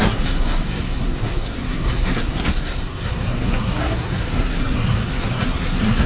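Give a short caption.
John Deere tractor engine running while the tractor drives, heard from inside the cab, with scattered rattling clicks.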